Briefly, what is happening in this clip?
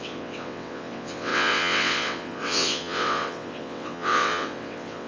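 A person eating sundae gukbap (Korean blood-sausage soup with rice) close to the microphone.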